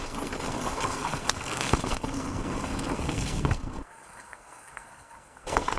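E-mountain bike being ridden on a trail: wind rushing over the microphone, tyres on dirt and the bike rattling, with many sharp knocks. About three and a half seconds in it drops suddenly to a much quieter, faint steady hum for about a second and a half, then the riding noise returns.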